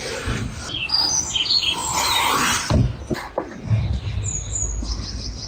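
Small birds chirping in short, high calls. Two sharp taps of a knife against a wooden pastry board come a little past the middle, the first the loudest sound here.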